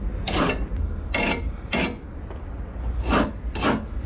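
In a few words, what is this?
hand file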